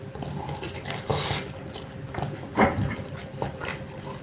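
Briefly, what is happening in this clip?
Someone eating chicken biryani by hand, with irregular chewing and small mouth clicks. There are soft clicks and rustles from fingers picking at rice in a plastic takeaway tray.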